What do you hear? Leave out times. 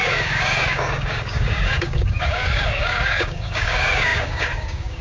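Huina 1573 RC dump truck's small electric motors: the drive motor whirs in short spurts with brief pauses as the truck creeps forward.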